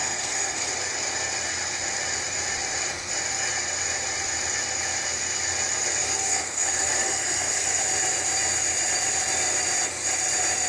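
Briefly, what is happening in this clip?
Hydraulic metal-cutting band saw switched on and running steadily.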